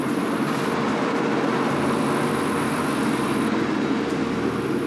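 A vehicle engine running steadily, an even noise with a constant low hum through it.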